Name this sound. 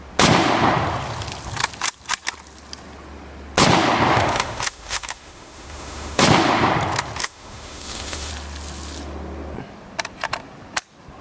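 rifle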